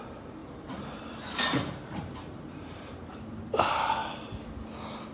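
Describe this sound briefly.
A person's breath.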